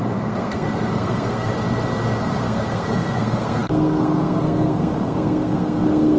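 NJ Transit Arrow III electric multiple-unit train running past, a steady mechanical rumble. The sound changes abruptly about three and a half seconds in, after which a steady low hum is heard.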